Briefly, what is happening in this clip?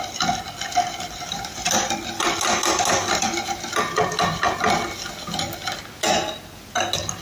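Wire balloon whisk stirring flour into cake batter in a glass bowl, its wires clicking and tapping against the glass in quick, irregular strokes.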